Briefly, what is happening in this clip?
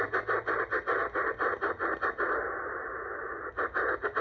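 ATS-25 DSP shortwave receiver hissing with band noise in upper sideband mode, cut by rapid, very short dropouts as the tuning knob is turned: the receiver mutes at each tuning step. Where the tuning pauses briefly, the hiss runs unbroken.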